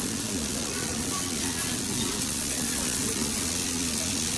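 Chicken sizzling on a hot hibachi griddle, a steady hiss, over a steady low hum, with one short tap right at the start.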